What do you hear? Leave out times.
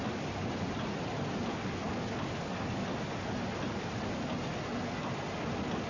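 Cassiterite sand separating plant running: a steady, even rush of flowing water and slurry mixed with the running of jig, shaking-table and slurry-pump machinery.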